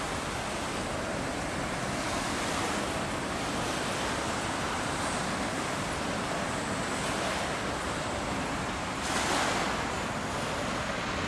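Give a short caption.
Choppy sea water splashing and wind blowing over the microphone, a steady rushing noise with a few brief louder surges.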